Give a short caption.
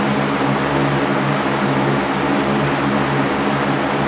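Large Mastercraft metal floor fan running steadily: an even rush of moving air over a constant low hum.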